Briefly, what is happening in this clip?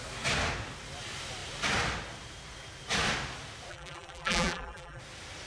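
Norfolk & Western 611, a Class J 4-8-4 steam locomotive, exhausting in slow, heavy chuffs as it pulls a heavy excursion train from a crawl, with a steady hiss of steam between beats.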